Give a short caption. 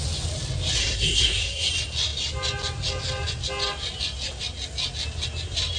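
Car horns tooting several times in passing street traffic over a steady low rumble, with the sizzle of a bhatura deep-frying in a wok of hot oil.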